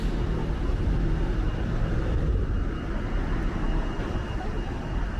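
Road traffic on the street alongside: a steady rumble and hiss of passing vehicles.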